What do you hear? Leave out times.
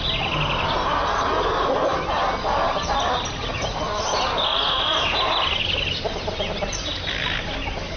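Chickens clucking among wild birds calling and chirping.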